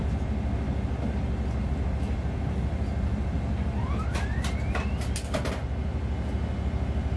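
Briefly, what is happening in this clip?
Cabin noise inside a Boeing 777-300ER airliner: a steady low rumble.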